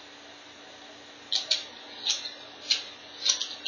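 Light clicks and rattles of paintbrush handles knocking against each other as a hand rummages through a zippered brush case, in five or so short bursts over the second half.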